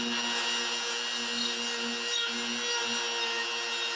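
Bosch Colt compact router running at a low speed setting while its bit cuts a shallow hinge mortise into the wood, a steady motor whine.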